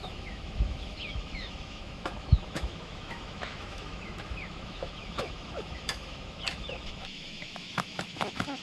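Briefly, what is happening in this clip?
Hoe blade chopping into dry, loose soil: irregular dull strikes.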